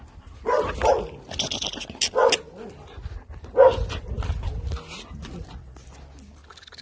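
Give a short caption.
Dogs giving several short barks.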